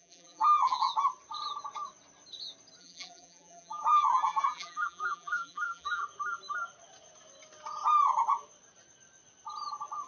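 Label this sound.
dove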